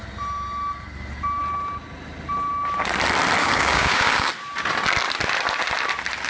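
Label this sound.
bubble wrap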